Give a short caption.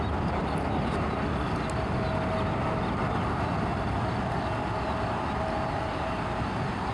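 Distant jet airliner engines running: a steady rumble with a thin steady whine over it, slowly fading.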